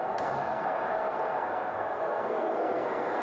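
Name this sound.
ambient noise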